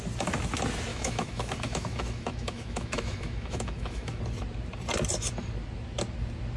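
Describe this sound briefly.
Hand screwdriver backing out the Torx 20 screws that hold a car's glove box in place: a scattered run of small light clicks and ticks.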